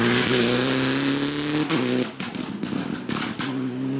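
Citroën DS3 rally car engine accelerating hard, its note climbing steadily until a gear change about two seconds in. Another engine note starts rising near the end.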